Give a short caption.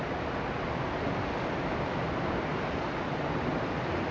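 Steady, even rush of whitewater rapids in a river.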